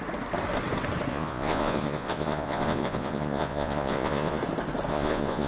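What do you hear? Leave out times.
Longboard wheels rolling over paving slabs, a steady rumble with scattered clicks as the wheels cross the joints while the rider pushes along.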